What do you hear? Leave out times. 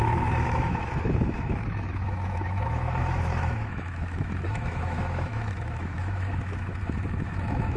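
JCB 3DX Eco backhoe loader's four-cylinder diesel engine running under load, its note rising and falling as the machine drives and works the front loader bucket.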